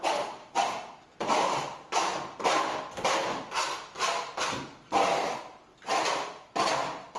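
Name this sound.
trowel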